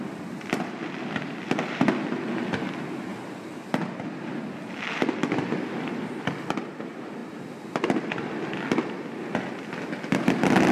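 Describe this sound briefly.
Fireworks display: shells bursting in a run of sharp bangs, sometimes several in quick succession, over a steady background noise.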